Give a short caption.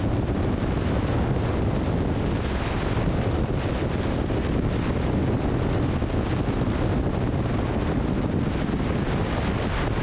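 Steady wind buffeting the microphone on a ship under way at open sea, a constant low rumble with the rush of wind-driven waves beneath it.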